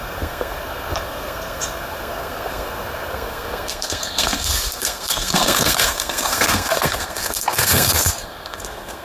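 Footsteps of a hiker in boots on a forest floor strewn with twigs and dry needles, crunching and crackling underfoot as he comes close and passes. The steps start about four seconds in and stop shortly before the end; before that there is only faint hiss with a few soft ticks.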